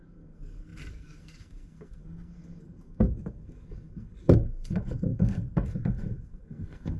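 A fishing rod being set back into its rod holder on a kayak: handling rustle, then knocks and light rattles, the sharpest about four and a half seconds in.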